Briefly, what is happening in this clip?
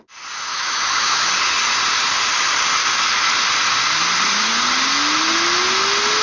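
Homemade plastic Tesla turbine driven by compressed air from a blow gun.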